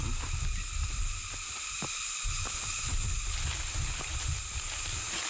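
Wind buffeting the microphone in irregular low gusts, over a steady high hiss, with a few faint clicks and knocks.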